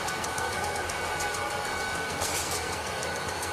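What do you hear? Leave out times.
Diesel freight locomotives of a train in motion, the engines running with a fast, even clatter over a steady whine.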